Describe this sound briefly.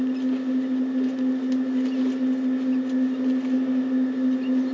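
A steady, even hum on one low tone, with fainter higher tones above it, running unchanged throughout, with a few faint clicks.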